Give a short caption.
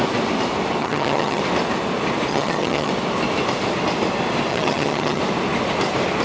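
18-coach passenger train hauled by a WAP-5 electric locomotive passing close by. The coaches' wheels run steadily and loudly over the rails.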